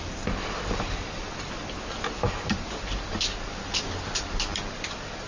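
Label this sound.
clicks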